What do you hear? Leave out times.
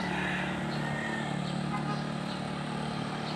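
Street traffic ambience.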